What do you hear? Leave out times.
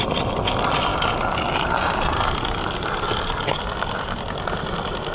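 Live-steam SM32 Shay model locomotive running, a steady rapid mechanical clatter from its vertical cylinders and geared drive with its steam exhaust.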